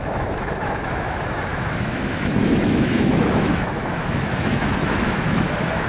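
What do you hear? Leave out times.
Wind buffeting a helmet camera's microphone during a fast ski run.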